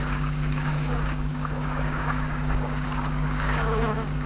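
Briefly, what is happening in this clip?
Steady low buzzing hum under an even hiss, unchanging throughout.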